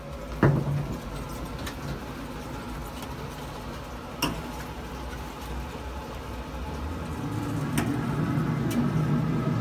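A sharp metal clank about a second in, then a few lighter knocks and clicks, as a brisket tray and a pellet smoker's lid are handled, over a steady low hum that grows slightly louder near the end.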